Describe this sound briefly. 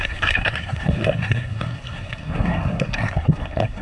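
Muffled underwater sound of a freediver swimming up from a reef: a low rush of water with many scattered sharp clicks and crackles.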